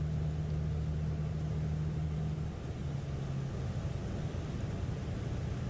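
Highway coach cruising on an expressway, heard from inside the cabin: a steady low engine drone over road noise, its pitch shifting slightly about two and a half seconds in.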